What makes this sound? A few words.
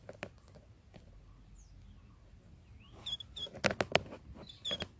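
white-eye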